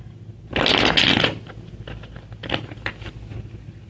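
Tarot cards being shuffled: a loud, dense flurry of rapid card flicks about a second in, lasting under a second, followed by a few softer scattered card clicks.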